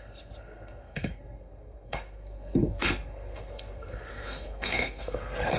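Copper pipe and tools being handled on a hard floor: a few light ticks, two knocks around two and a half seconds in and a sharp clack about four and a half seconds in. Near the end comes a scraping, rubbing sound as the copper pipe is worked against the white plastic conduit.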